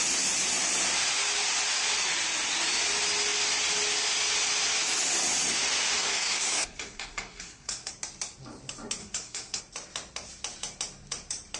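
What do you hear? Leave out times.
Handheld electric power tool running steadily and loudly with a hissing edge, worked against the tiled wall and floor during tile removal.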